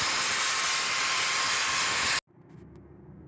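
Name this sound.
angle grinder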